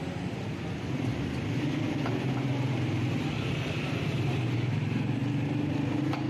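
Motor vehicle engine idling close by: a steady low hum that grows louder about a second in, over street noise.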